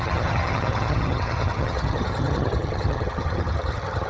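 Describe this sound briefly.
John Deere 4020 tractor's six-cylinder engine working under load as it pulls a three-bottom plow through the soil. It grows steadily fainter as the tractor moves away.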